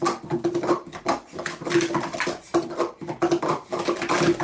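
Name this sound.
stacking cups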